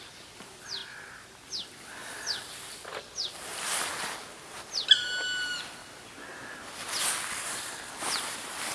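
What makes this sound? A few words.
woodpecker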